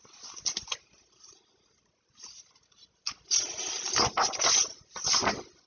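Pages of a large picture book being handled and turned: a few light clicks, then a sharp snap and paper rustling about three and a half seconds in.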